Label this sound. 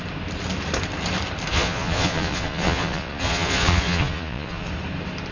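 plastic bag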